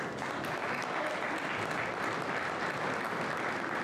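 Crowd applauding: dense, steady clapping from many people.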